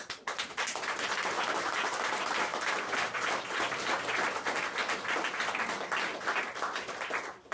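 Audience applauding: a few scattered claps that build within about a second into steady, full applause, which dies away near the end.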